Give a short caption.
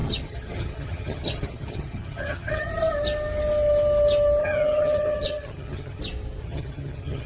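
A rooster crowing.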